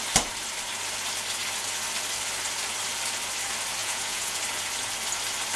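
Paella sofrito of tomatoes, squid and fish frying in a pan, a steady sizzle. A single sharp click sounds about half a second in.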